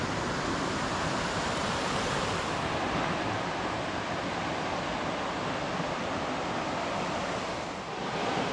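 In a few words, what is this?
creek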